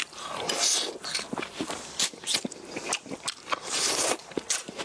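Close-miked eating: chewing and gnawing meat off a bone, many wet smacking clicks, with two hissing sucks at the bone, about a second in and again near four seconds.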